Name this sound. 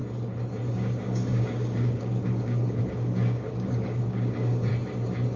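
mixer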